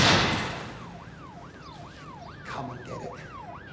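A bat smashing into a car with a loud crash that trails off over about a second. A police siren wails in quick rise-and-fall sweeps underneath, police backup on its way.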